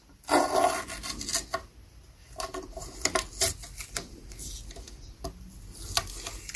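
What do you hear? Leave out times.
Blue painter's masking tape being peeled off a freshly painted cast-iron cylinder head, crackling and tearing in short irregular bursts as it lifts.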